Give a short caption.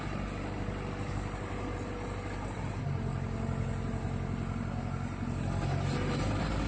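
Diesel engine of an ACE 14XW pick-and-carry crane running, its pitch rising and falling as the engine works while the crane moves and raises its boom with a load.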